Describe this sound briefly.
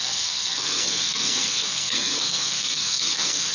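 Chopped chilies, shallots and garlic sizzling in hot oil in a wok.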